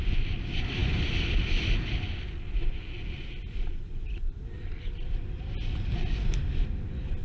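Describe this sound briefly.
A snowboard sliding and carving through powder snow, heard with wind rumbling on the action camera's microphone at speed.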